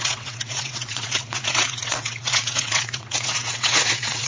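Thin plastic wrapping crinkling and crackling as hands pull it apart. The crackles come in irregular bunches, with the sharpest about two seconds in and again near four seconds.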